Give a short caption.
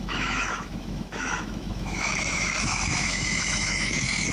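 Recorded walrus calls played through a phone's speaker: three short rough calls.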